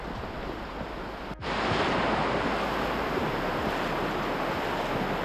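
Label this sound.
river water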